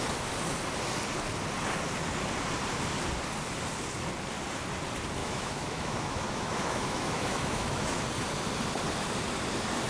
East Lighthouse, Battery Parade, Whitby, UK - east pier falling tide
east pier falling tide ... dpa 4060s clipped to bag to zoom h5 ...
Yorkshire and the Humber, England, United Kingdom, 27 May, 10:50